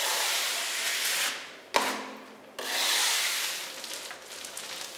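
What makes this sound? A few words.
filler knife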